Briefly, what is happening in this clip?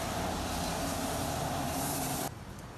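Commercial gas wok burner running at full blast, a loud steady rushing noise.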